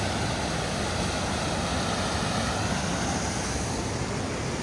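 Mountain stream rushing and cascading over rocks, a steady loud rush of white water.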